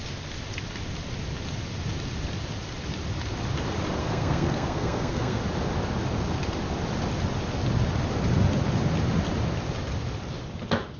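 Thunderstorm: steady rain with thunder rumbling low, swelling in the middle and again later. A short sharp crack comes near the end, and the storm sound drops away right after it.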